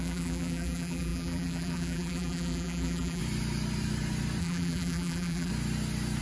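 An engine running steadily: an unchanging low drone with a hiss over it.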